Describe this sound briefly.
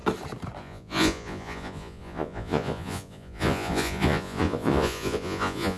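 Cardboard packaging of a drone box being opened and handled: card sliding and rubbing against card, with scattered sharp knocks.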